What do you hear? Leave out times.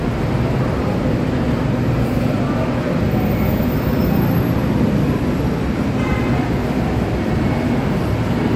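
Steady low rumble of city traffic and a BTS Skytrain train running on the elevated track beside the station.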